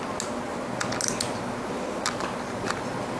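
Light, irregular clicks and taps of small parts and a hand tool while a Daiwa Steez SV TW 2024 baitcasting reel is being taken apart, with a sharper click near the end.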